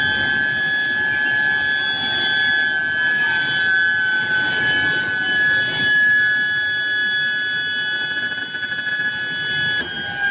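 Induction billet heating furnace whining with a steady high-pitched tone and fainter overtones as it heats the glowing steel billets passing through its coils, over a rough background of mill machinery. About ten seconds in, the tone steps and then slides slightly lower.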